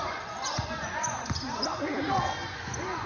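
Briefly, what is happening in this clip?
Basketball being dribbled on a hardwood gym floor, repeated bounces during live play, with players' voices calling out across a large gym.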